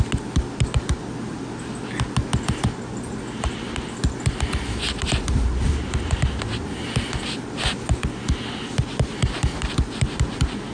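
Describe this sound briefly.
Typing on an iPad's on-screen keyboard: irregular runs of short taps on the glass, with brief pauses between words.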